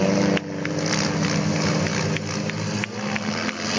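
Small cars' engines running steadily, with several short sharp knocks over the top. The sound drops a little about half a second in.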